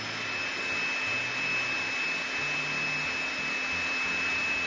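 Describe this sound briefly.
High-speed electric motor with a fan running steadily with a high whine.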